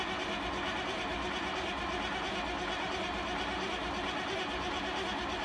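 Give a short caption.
Caterpillar 3406A inline-six diesel in a 1979 Peterbilt 359 starting on its first attempt after ten years of sitting.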